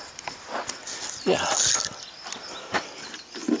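A man speaking briefly: a drawn-out "yeah" and then "over", with a few faint clicks in the pauses.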